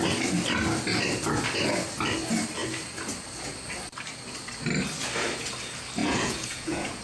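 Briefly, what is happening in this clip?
Pigs grunting.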